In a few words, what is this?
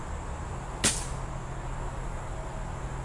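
air rifle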